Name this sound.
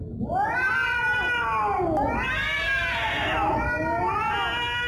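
cat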